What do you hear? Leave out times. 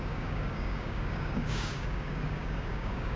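Semi-truck diesel engine idling with a steady low hum.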